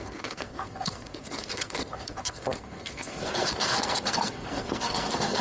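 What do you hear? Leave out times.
Blue painter's tape being pulled off the roll, torn and pressed down onto a guitar fretboard between the frets, masking it off for fret polishing: scattered sharp clicks and scratches.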